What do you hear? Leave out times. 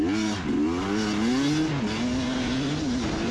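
Yamaha YZ250 two-stroke dirt bike engine being ridden, its revs rising and falling again and again as the throttle opens and closes and it shifts through the gears.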